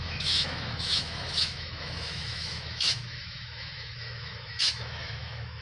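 Five short hissing sizzles from a red-hot steel bolo blade being quenched to harden its edge, over a steady low hum.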